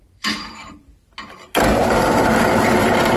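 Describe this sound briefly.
Benchtop drill press started, running and countersinking the screw holes of an aluminum beater bar, in two runs with louder bursts of cutting in each.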